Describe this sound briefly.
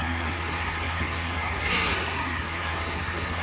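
Steady trackside background noise with a constant low hum, as a suburban electric train approaches from a distance.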